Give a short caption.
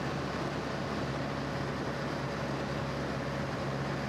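de Havilland Chipmunk's four-cylinder Gipsy Major engine and propeller running steadily in level flight, heard from inside the cockpit over a constant rush of airflow.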